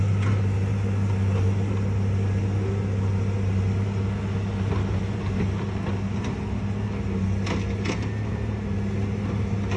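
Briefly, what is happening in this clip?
Tracked excavator used as a log-yarding shovel, its diesel engine running steadily with a deep, even hum. A few sharp knocks and clanks are heard now and then.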